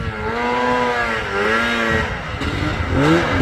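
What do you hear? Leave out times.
Arctic Cat F6 snowmobile's two-stroke twin engine revving up and down as the sled rides through deep snow, getting louder as it comes closer.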